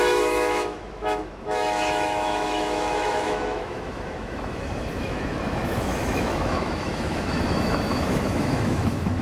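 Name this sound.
freight train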